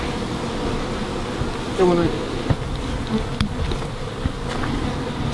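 A swarm of honeybees buzzing steadily around their hives, with a single sharp click about three and a half seconds in.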